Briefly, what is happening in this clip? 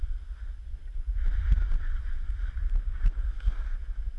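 Steady wind rumble on the microphone of a moving camera.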